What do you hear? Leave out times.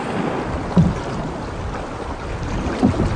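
Fast river water rushing past a canoe.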